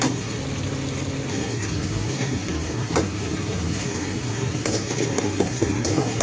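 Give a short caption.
Squid adobo simmering in its sauce in a pan, a steady bubbling hiss.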